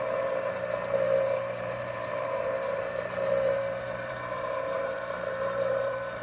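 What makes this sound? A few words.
espresso machine pump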